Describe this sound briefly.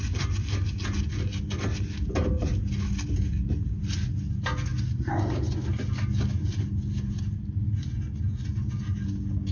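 Light, irregular metallic clicks and scrapes as a brake caliper bracket bolt is run in and tightened by hand.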